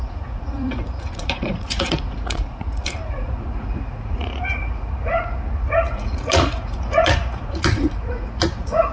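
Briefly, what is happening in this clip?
Quaker parrot bathing in a bucket of water, with sharp splashes scattered through.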